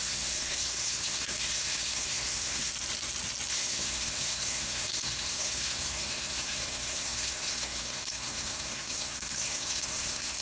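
Salmon fillet, sliced onions and asparagus sizzling on a hot griddle: a steady frying hiss with small crackles and a few sharp clicks, the loudest about a second in.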